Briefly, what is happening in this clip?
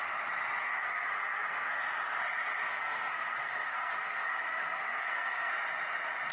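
HO-scale Atlas C424 diesel locomotive with a Soundtraxx Tsunami sound decoder.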